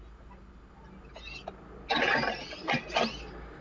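FTC competition robot's motors and servos whirring in short spurts as it grabs a cone, retracts its linear slides and swings the intake arm back to hand the cone to the outtake, starting a little over a second in, with a sharp click just before three seconds.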